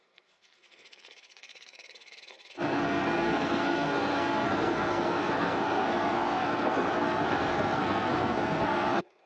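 Bass boat running at speed: the outboard engine's steady drone under heavy wind rush. The sound comes in suddenly about two and a half seconds in and cuts off abruptly near the end.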